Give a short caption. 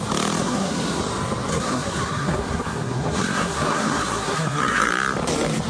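Several dirt bike engines running on the move, their pitch rising and falling as the riders work the throttle.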